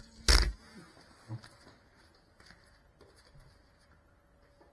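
A single loud, sharp knock about half a second in as the small FPV drone is set down on the tiled floor, followed by a few faint taps.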